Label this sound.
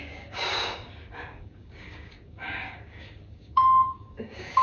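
breathing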